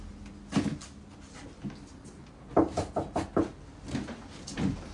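A few clunks of things being handled at a kitchen counter, then a quick run of about six knocks on a door about three seconds in, and a few more knocks near the end.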